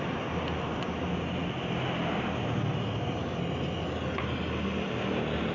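Small handheld gas torch flame hissing steadily while brazing a copper refrigerant pipe joint, with a faint click about four seconds in.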